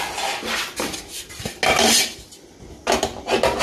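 Metal lidded loaf tin and its sliding lid clattering and scraping as the lid is handled and pushed onto the tin. There is a loud clank about two seconds in and a quick run of knocks and scrapes near the end.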